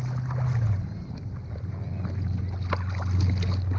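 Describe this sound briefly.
Water splashing and sloshing against a paddleboard right at the microphone as a person in the water holds onto the board, over a steady low hum.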